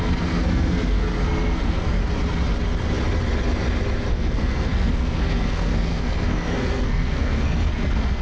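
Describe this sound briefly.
The diesel engine of a Sherp all-terrain vehicle running steadily under load, with a heavy low rumble.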